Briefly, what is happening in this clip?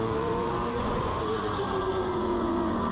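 Race car engine heard from under the car at speed.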